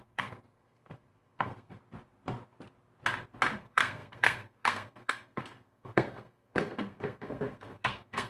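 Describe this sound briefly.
Plastic housing of a mini sewing machine being pried apart by hand.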